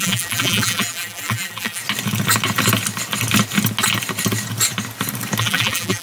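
A spatula scraping and clacking against a stainless steel mixing bowl as a thick, stiff peanut butter filling is beaten by hand. The clicks and knocks come unevenly, several a second.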